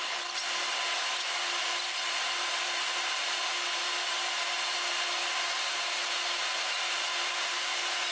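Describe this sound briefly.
Steady mechanical whir and hiss with several unchanging tones, like machinery running continuously.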